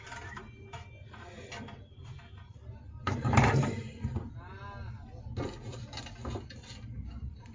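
Small clicks and metallic clatter of tools and wires being handled while connecting the input wiring of a voltage stabilizer, with one louder knock about three and a half seconds in.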